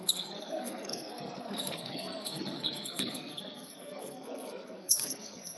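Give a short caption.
Indoor basketball game: sneakers squeaking on the court floor in short high chirps over indistinct players' voices.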